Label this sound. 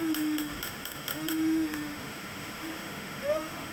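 knife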